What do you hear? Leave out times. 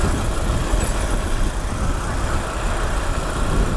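Honda NXR 160 Bros single-cylinder motorcycle being ridden through city traffic, its engine running steadily under a constant rush of wind noise on the helmet-mounted camera's microphone.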